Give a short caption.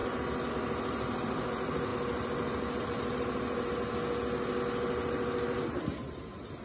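Two-head Richpeace CNC pattern sewing machine stitching leather at speed.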